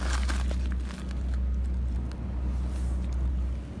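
A loud, low, unsteady rumble that swells and dips, with a few crunches of pebbles in the first half-second.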